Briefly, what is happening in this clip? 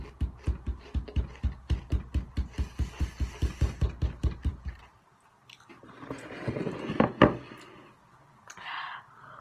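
A boy's pained reactions to the burn of spicy hot Cheetos: sharp, hissing breaths, gasps and a short falling whine.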